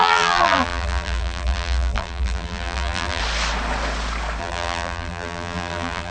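A young elephant bull trumpets loudly for about a second and a half at the start, a call that bends up and down in pitch. After it, water sloshes and splashes steadily as the bulls wrestle in the waterhole.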